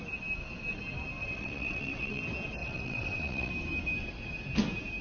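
Airport concourse room tone: a low steady rumble of ventilation and distant activity with a thin, steady high-pitched whine over it, and a single sharp knock about four and a half seconds in.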